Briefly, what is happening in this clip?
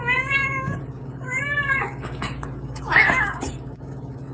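Domestic cat meowing: two drawn-out, arching meows.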